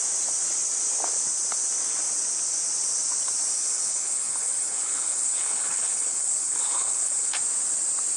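Steady, high-pitched chorus of insects, with a few faint ticks and one sharp click near the end.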